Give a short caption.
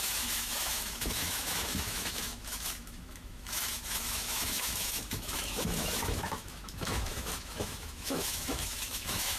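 Plastic packaging rustling and crinkling as a vacuum cleaner's hose and parts are pulled out of their bags, with scattered sharp clicks and knocks against the cardboard box.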